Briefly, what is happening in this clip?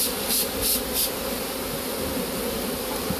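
Honeybees humming steadily in an open hive. A hand trigger spray bottle hisses over them in quick runs of four or five squirts, misting the frames with diluted sugar syrup so that bees from merged colonies accept each other.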